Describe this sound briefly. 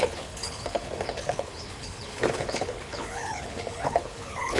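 Green plastic toy dump truck rattling and clattering over a concrete floor as it is pushed, in three separate bursts.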